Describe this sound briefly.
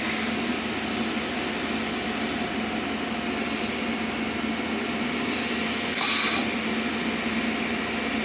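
Argon spot welding machine firing a series of short welds.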